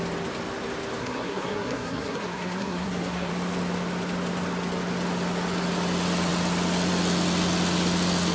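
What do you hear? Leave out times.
Radio-controlled CAT hydraulic excavator model running with a steady, engine-like hum while it digs and loads a toy dump truck.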